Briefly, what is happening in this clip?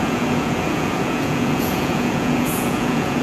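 Seoul Subway Line 3 electric train standing at the platform with its doors open, its onboard equipment giving a steady whirring hum with a low tone that comes and goes.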